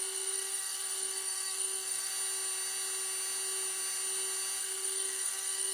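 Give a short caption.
Handheld rotary tool with a buffing wheel running at steady high speed while polishing guitar frets, a constant whine.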